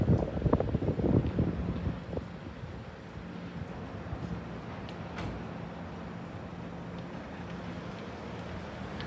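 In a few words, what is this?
wind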